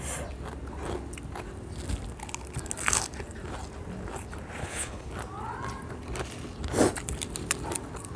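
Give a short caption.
A person biting and chewing crunchy raw vegetables, in irregular clusters of crisp crunches.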